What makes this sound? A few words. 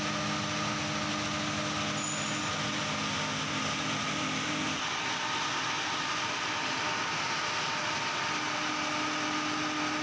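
generator engine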